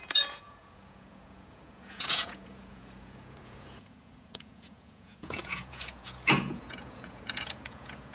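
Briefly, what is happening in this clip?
Metal hand tools clinking and clattering on car parts: a string of sharp clinks and ticks, several of them loud, including a cross lug wrench turning on the wheel bolts.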